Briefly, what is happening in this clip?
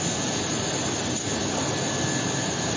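Holztek HT-6SD-2H six-sided CNC drilling machine with two drill heads running while it drills a wooden panel: a steady machine rush with a high hiss and a faint steady tone.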